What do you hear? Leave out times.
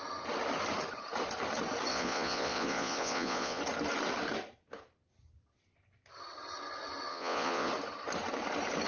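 Motorized Halloween candy bowl running its moving skeleton hand.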